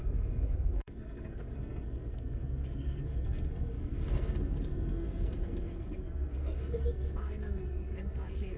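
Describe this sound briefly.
Steady low rumble of a double-decker coach on the move, heard inside the upper-deck cabin.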